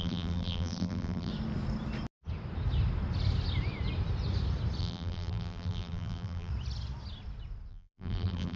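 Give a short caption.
Several birds chirping and singing over a steady low rumble.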